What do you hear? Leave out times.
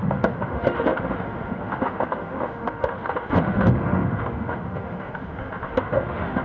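Distant gunfire and explosions.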